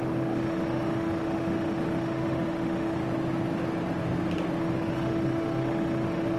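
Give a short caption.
Steady machinery drone on board a ship, with a constant low hum that holds the same pitch throughout.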